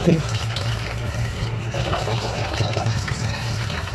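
Kitchen tap running into a plastic bowl in a stainless steel sink, the stream splashing and trickling as hands rub and rinse a fish under it.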